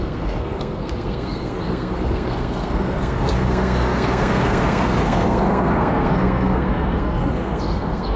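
Steady low tyre and road rumble from a moving bicycle, with faint scattered clicks. A car passes in the other direction, its noise swelling to a peak about five seconds in and then fading.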